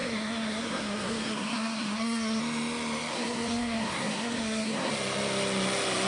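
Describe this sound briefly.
Dodge Ram diesel pickup pulling a weight-transfer sled at full throttle, its engine note high and steady but wavering under the load.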